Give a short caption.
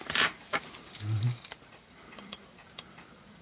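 Small, faint clicks and taps of steel tweezers and fingers working on a disassembled Seiko 7006 watch movement in its holder.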